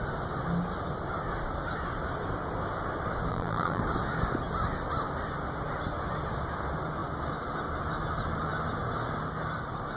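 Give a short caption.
A large flock of crows in flight, many cawing at once, with the calls overlapping into a steady din.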